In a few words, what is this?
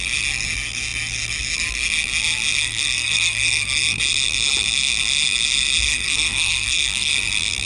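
fishing reel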